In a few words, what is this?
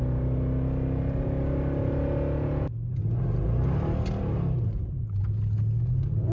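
car engine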